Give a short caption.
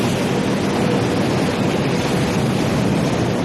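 China Railway electric multiple unit running past along the station tracks: a steady rumble of wheels and running gear with a faint steady hum underneath.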